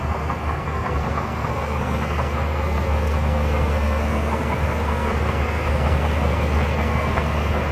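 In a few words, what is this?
diesel engine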